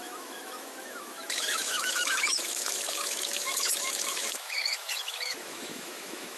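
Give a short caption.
Birds chirping over a steady faint background hiss.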